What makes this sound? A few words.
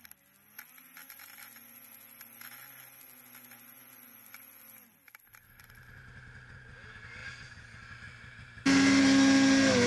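snowmobile engine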